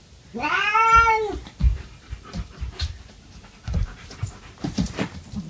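A cat gives one long yowl about half a second in, rising then falling in pitch, warning a puppy off the food it is eating. Light clicks and taps follow as the puppy moves about on the wooden floor.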